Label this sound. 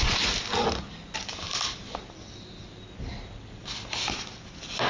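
paper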